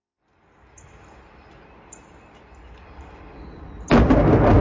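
Thunder from a positive lightning strike: a low rumble builds from about half a second in, then a sudden loud crack about four seconds in that runs on into heavy rumbling. Faint bird chirps sound above it.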